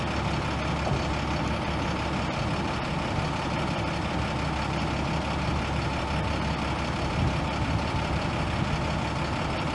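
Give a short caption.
Diesel bucket truck's International MaxxForce 10 inline-six turbo diesel idling steadily.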